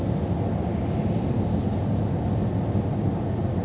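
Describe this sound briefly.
Steady low rumble of a 2023 Scania R500 truck cruising at motorway speed, heard inside the cab: its 13-litre straight-six engine running under light load, mixed with tyre and road noise.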